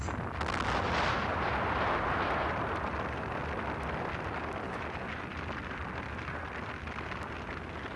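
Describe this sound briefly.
Vehicle explosion.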